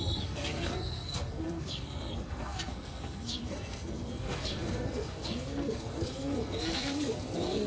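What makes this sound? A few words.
pigeon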